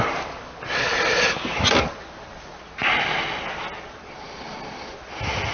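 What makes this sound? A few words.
breathing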